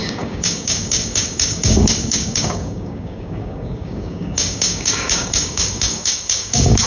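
Gas cooktop's spark igniter clicking rapidly, about four clicks a second, in two runs of a couple of seconds each with a short pause between them, as the burner is lit.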